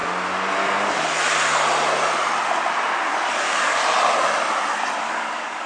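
Road traffic: motor vehicles passing along a road, the engine and tyre noise swelling for a few seconds and then easing off. About a third of half a second in, the sound drops out for an instant.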